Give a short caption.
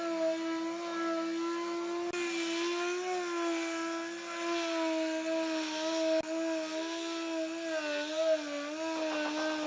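Cordless Makita finishing (sheet) sander running over a solid wood tabletop: a steady motor hum that wobbles slightly in pitch as it is pushed across the surface.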